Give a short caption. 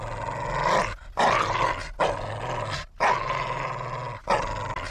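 Dog sounds.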